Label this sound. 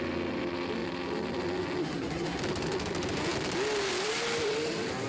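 rotary engine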